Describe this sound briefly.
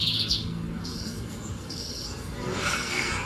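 Lined seedeater (bigodinho) singing in the wild.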